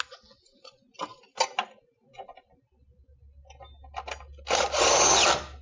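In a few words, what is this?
cordless driver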